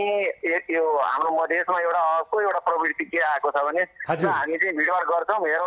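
Speech only: a man talking steadily, with no other sound standing out.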